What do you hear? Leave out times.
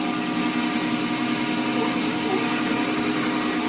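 Steady machine hum with a hiss over it, unchanging throughout.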